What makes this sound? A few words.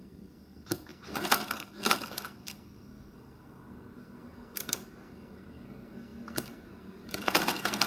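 sewing machine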